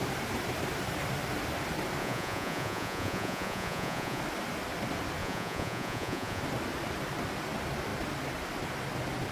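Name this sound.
falling water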